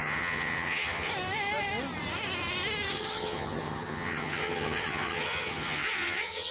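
1/8-scale radio-controlled race cars running on the track, their motors whining at high pitch that rises and falls quickly over and over as the throttle is opened and closed through the corners.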